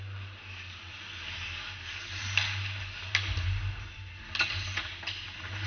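Ice hockey skate blades scraping and carving on the ice, with a run of sharp clacks from sticks and puck as players scramble in front of the goal, over a steady low hum that drops away near the end.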